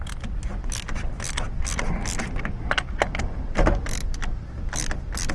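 Hand socket ratchet clicking in short irregular runs, with small metal clinks, as a nut on a battery disconnect switch's terminal stud is worked loose.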